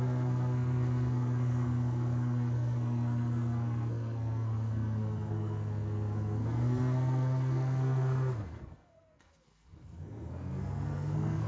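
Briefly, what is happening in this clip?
Airboat engine and propeller running at speed, a loud steady drone.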